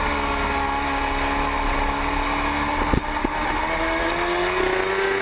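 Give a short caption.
Sport motorcycle engine heard from a tail-mounted camera as the bike pulls away from a standstill.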